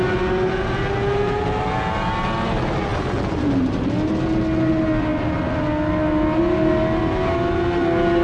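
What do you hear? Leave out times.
Dirt-track race car engine running hard, heard from inside the cockpit.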